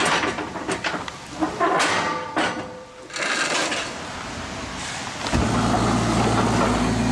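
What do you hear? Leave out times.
Metal clanking and clinking of tie-down chains and binders being released on a steel trailer.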